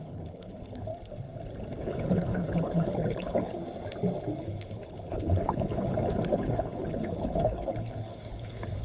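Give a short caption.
Scuba diver's regulator exhaust.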